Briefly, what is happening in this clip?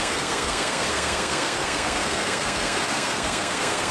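Yudaki Falls, a 70-metre cascade sliding down a rock face, making a steady rushing roar of falling water; the flow is high.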